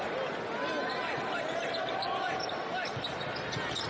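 Live basketball game sound: a steady arena crowd murmur, a ball being dribbled on the hardwood court, and sneakers squeaking briefly a few times.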